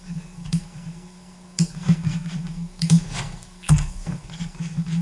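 Computer keyboard keystrokes and clicks, irregular and spaced out, as a spreadsheet formula is typed in, over a low steady hum.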